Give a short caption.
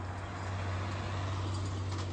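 Buses driving past on a city road one after another, their engines humming low and swelling as each one passes, over road traffic. The sound changes abruptly several times as one pass gives way to the next.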